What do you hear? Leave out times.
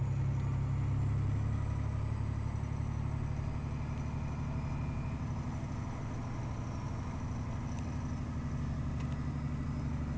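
Diesel engine of a log truck running steadily under way, heard from inside the cab.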